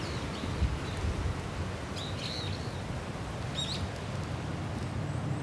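Steady rain hiss with gusty wind rumbling on the microphone, and a small bird chirping in three short bursts.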